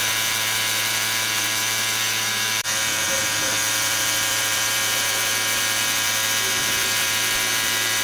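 Steady motor hum of an air compressor running under the hiss of a spray gun spraying primer onto engine crankcases. The sound drops out for an instant about two and a half seconds in.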